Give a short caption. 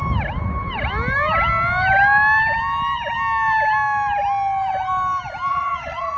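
Fire engine sirens on a 2021 Pierce Velocity pumper responding.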